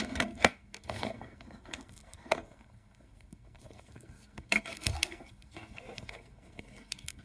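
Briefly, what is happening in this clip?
Close-up handling noises: irregular crinkling, rustling and sharp clicks as hands move multimeter probe leads and the opened plastic case and pouch battery of a power bank.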